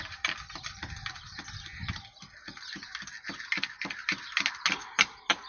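A hand scrubbing sandy, gritty glazed ceramic tiles with a plastic scrubber: a quick run of short scratchy strokes, about four a second.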